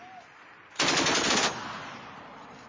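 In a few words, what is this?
machine gun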